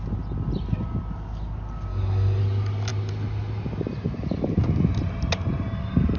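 Gloved hands working in a car's engine-bay fuse box to pull the 15-amp fuel pump fuse: a few sharp plastic clicks over rustling and a low handling rumble.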